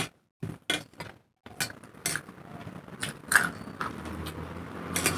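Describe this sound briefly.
Close-miked eating with the hands: fingers mixing rice against stainless steel plates and mouths chewing, heard as a string of faint, irregular clicks and ticks.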